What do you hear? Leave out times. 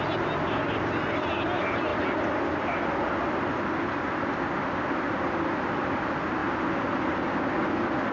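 A steady roar of road traffic, with faint, indistinct voices of players calling across the field.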